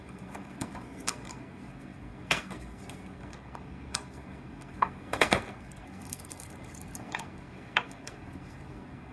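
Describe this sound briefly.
Scattered sharp metallic clicks and taps as a screwdriver and locking pliers work on the screws and top covers of a 2001 Suzuki Bandit 1200S carburetor bank resting in an aluminium foil pan.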